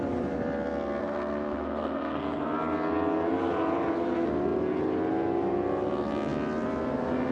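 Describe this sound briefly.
Racing superbike engines on the circuit, several overlapping, their pitch rising and falling as the bikes accelerate and back off.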